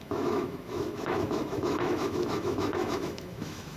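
Pen and clear plastic ruler rubbing and scratching on a workbook page as a line is drawn and the ruler is slid to a new position, with three sharp ticks a little under a second apart.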